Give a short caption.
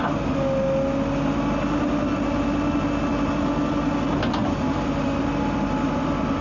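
A JCB 3DX backhoe loader's diesel engine runs steadily while it works.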